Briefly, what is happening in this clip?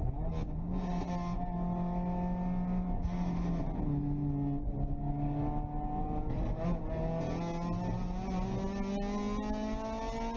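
Race car engine heard from inside the stripped cockpit under hard driving. The revs climb and drop repeatedly as the car shifts gears.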